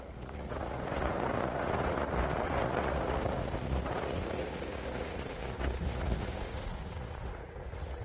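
Wind buffeting a phone microphone on a moving Onewheel: a steady rushing with a low rumble, swelling about half a second in and easing off after the middle.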